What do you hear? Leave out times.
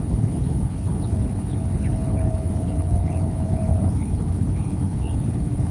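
Outdoor background noise: a steady low rumble with faint, short high chirps scattered through it and a faint steady hum.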